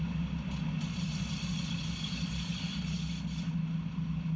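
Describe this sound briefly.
Metre-gauge electric train of the Zentralbahn running steadily, with a low hum and rumble from the running gear.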